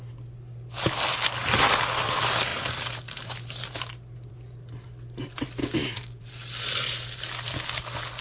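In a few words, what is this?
packing paper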